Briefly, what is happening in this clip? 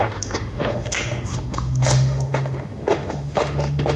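Close-up chewing and wet mouth sounds of a person eating chicken curry and rice by hand, with many irregular sharp clicks and smacks.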